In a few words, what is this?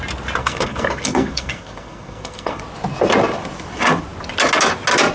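knocking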